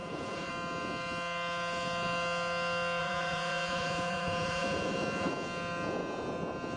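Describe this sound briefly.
ACA Allertor 125 dual-tone (9/12-port) rotating siren sounding a steady Alert signal: a sustained two-note chord held at constant pitch, its loudness swelling and easing gently as the rotating horn sweeps.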